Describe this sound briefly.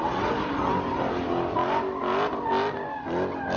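Car doing a burnout: the engine revs up and down over and over while the rear tires squeal and spin against the pavement.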